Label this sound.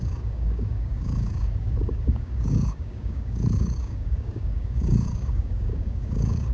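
cat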